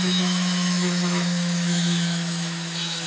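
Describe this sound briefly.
Motor-driven rotor of a 3D-printed gyroscope whirring, its hum slowly falling in pitch and fading as the rotor winds down.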